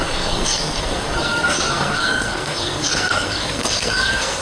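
Small songbirds chirping in quick, high notes, with a few short, thin whistled notes in between.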